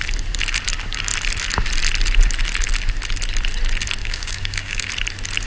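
Snowboard sliding slowly over snow: a steady crackling scrape of the board on the snow, with many small gritty clicks.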